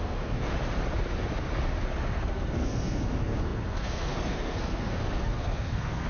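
Continuous rumbling noise of a volcanic eruption, a dense unbroken wash with brief hissing surges about a half, two and a half and three and a half seconds in.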